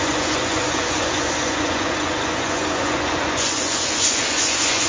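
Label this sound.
machinery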